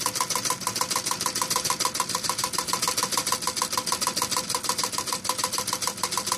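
Hog Stirling engine running at speed and belt-driving a Wilesco woodcutter toy, with a rapid, even clacking of about eight clicks a second.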